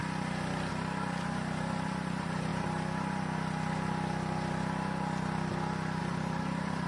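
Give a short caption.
Small engine of a walk-behind rice reaper running steadily under load as it cuts standing rice.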